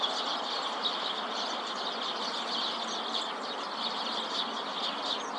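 A flock of Eurasian tree sparrows chirping, many short calls overlapping without a break, over a steady background noise.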